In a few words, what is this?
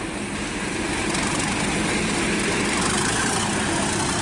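diesel locomotive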